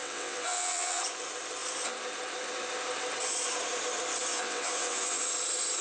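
Bridgeport milling machine spindle running with a steady hum while a 0.374-inch reamer cuts into an oiled, pre-drilled hole, giving a rasping, scraping cutting sound in three stretches.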